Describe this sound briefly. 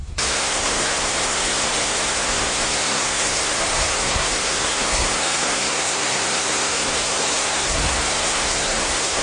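Waterfall pouring into a rock pool.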